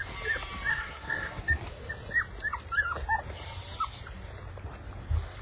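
Young goldendoodle puppies whimpering: a string of short, high whines, about three a second at first, then a few falling ones, stopping about three and a half seconds in. A low thump near the end.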